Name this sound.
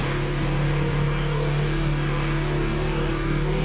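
UTV engine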